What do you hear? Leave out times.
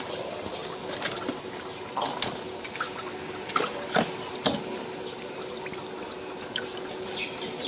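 Water splashing and dripping as fish are handled in a plastic basket in shallow water.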